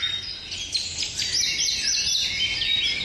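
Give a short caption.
A chorus of birds chirping: many short, overlapping calls, several with quick downward sweeps.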